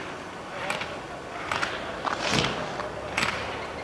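Skis carving slalom turns on snow: a run of short hissing swishes of the edges scraping the snow, one every second or so.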